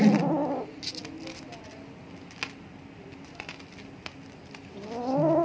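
A cat meows twice, once at the start and once near the end, the second call rising and falling in pitch. In between come faint scattered clicks of a kitten chewing a piece of mango.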